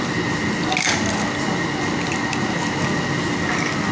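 An egg being broken open by hand over a bowl of chopped filling: one short crack with a wet squish about a second in, over a faint steady background hum.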